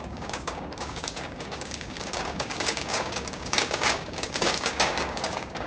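Plastic backing liner of a sheet of window vinyl film crinkling and crackling as it is handled and peeled from the film, in fast irregular clicks that grow busier from about two seconds in.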